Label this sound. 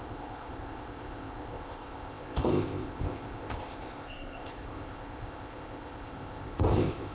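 basketball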